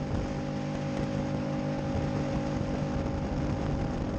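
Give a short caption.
Mercury 150 Pro XS four-stroke outboard, a four-cylinder, running steadily at cruising speed under a loud rush of wind and water noise.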